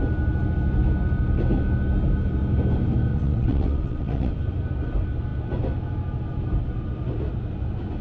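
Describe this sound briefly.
KiHa 120 diesel railcar heard from inside the cabin while running: a steady low engine drone with scattered clicks from the wheels over the rails.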